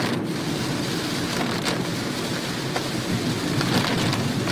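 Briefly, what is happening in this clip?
Heavy rain beating on the roof and windscreen of a moving vehicle, heard from inside the cabin: a steady wash of noise with occasional brief louder spatters.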